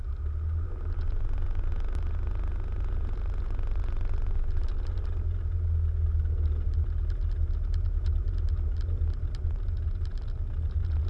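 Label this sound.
aircraft engine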